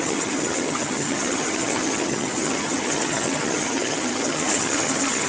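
Shallow stream water running and churning, a steady rushing hiss with no separate splashes.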